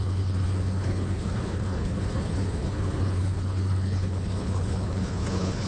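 Loud, steady engine drone with a deep hum and a faint high whine that dips slightly in pitch about four and a half seconds in.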